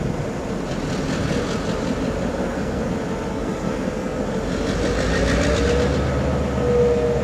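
Diesel locomotive engine running as the locomotive moves slowly with a string of freight gondolas; its low rumble grows louder about five seconds in.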